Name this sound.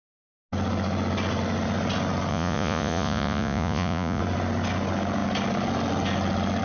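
boat engine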